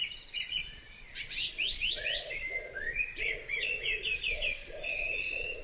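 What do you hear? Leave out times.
Birds chirping: a busy run of quick, rising and falling chirps and short trills, with a lower repeated note beneath them.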